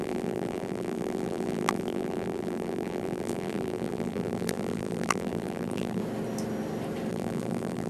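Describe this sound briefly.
Tornado vortex machine running: a steady, even fan-motor hum with a low drone, broken by a few short sharp ticks.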